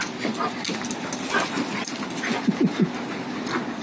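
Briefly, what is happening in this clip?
A Rottweiler and a Basset Hound puppy play-fighting on grass: scattered short dog vocal sounds and scuffling.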